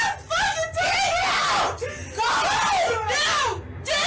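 People wailing and crying out in distress, a woman sobbing among them: loud, wavering cries in three long stretches with short breaks between.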